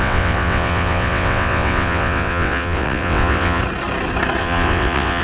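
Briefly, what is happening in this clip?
Vintage tractor engine running steadily at idle, a low, even engine note.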